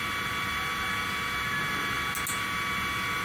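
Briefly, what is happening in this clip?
Steady whine and hiss from the 3018 CNC router's stepper motor drive as the Z axis jogs the tool slowly down toward the work at a 100 mm per minute feed.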